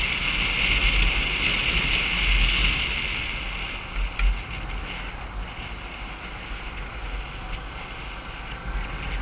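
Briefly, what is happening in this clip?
Wind rushing over the microphone of a moving motorcycle, with the bike's engine and tyres running underneath.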